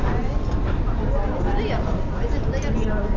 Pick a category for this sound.
Soundscapes > Urban